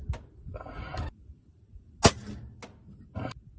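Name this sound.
air rifle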